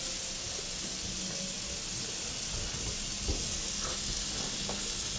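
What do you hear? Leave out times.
Water running steadily from a kitchen tap into a sink during dishwashing, with a few faint knocks of dishes.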